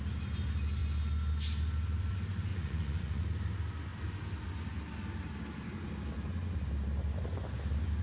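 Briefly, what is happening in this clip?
GE diesel locomotives rumbling steadily as they shove a long train of loaded crude-oil tank cars slowly past.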